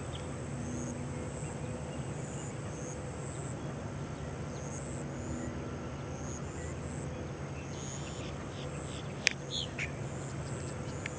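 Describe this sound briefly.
Insect chorus.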